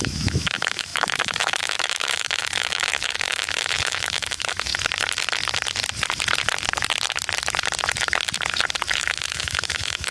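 Fresh curry leaves frying in hot oil in an iron kadai, with a dense, continuous sizzling crackle as the water in the leaves boils off; they are being fried until crisp.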